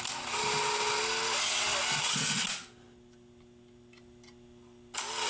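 Power drill with a small bit boring out via holes in a printed circuit board to take thicker capacitor leads. The motor runs with a steady whine for about two and a half seconds, stops, then starts again near the end.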